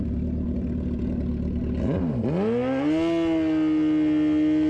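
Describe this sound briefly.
Drag-racing sport bike's engine idling.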